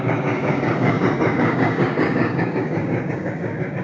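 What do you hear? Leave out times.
G-scale MTH Big Boy model steam locomotive running past with its onboard sound playing fast steam chuffing over the rumble of its wheels on the track.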